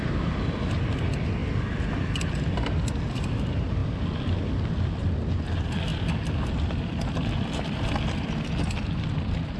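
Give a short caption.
Mountain bike rolling over a dirt track, heard from a handlebar-mounted action camera: a constant low rumble of tyres and wind on the microphone.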